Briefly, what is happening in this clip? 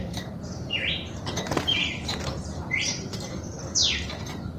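Caged red-crested cardinals calling.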